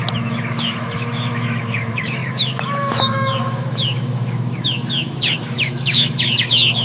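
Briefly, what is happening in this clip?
A flock of purple martins calling in flight.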